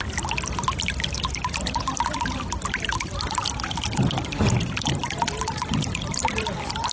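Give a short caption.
Shallow water flowing and trickling over stones, a dense, steady patter of small splashes with a few deeper gurgles now and then.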